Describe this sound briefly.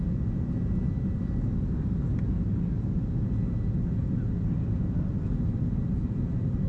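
Airbus A380 cabin noise: the steady low rumble of engines and airflow heard inside the passenger cabin, unchanging throughout, with a faint steady high whine.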